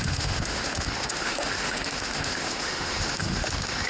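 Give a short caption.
Spring water trickling from a thin spout into a pond: a steady light splashing patter.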